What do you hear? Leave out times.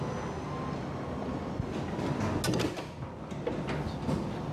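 Sectional garage door rolling up on its opener, a steady rumbling run with a faint whine.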